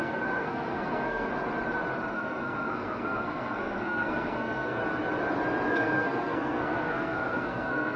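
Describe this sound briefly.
Electric high-speed floor burnisher running with its pad on vinyl composition tile: a steady motor whine over a dense whooshing hum.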